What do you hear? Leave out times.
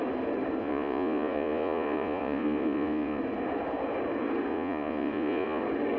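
Sukhoi Su-30 twin-engine fighter jet in flight overhead.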